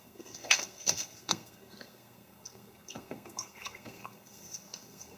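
Plastic gallon jug being handled: a few light clicks and knocks as the cap is twisted off and the jug is lifted, with faint sloshing of the liquid inside as it is tipped to pour.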